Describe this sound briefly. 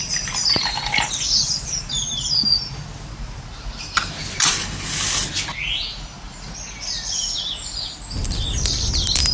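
Birds chirp throughout.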